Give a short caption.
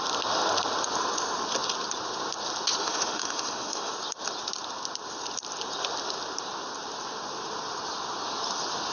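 Hawfinch husking sunflower seeds on a feeder tray: a steady patter of small clicks and cracks from its heavy bill working the shells, with a few louder cracks.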